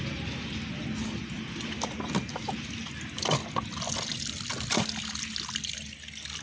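Water trickling out of a plastic bottle fish trap as it is tipped to drain, fading away, with a few sharp clicks, the loudest about three and four and a half seconds in.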